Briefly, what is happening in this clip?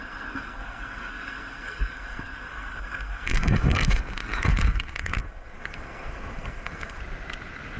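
Wind buffeting a paraglider pilot's camera microphone through the launch and into flight.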